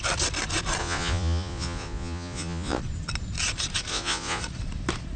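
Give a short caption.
Meat cleaver scraping over a stingray's skin on a wooden chopping board.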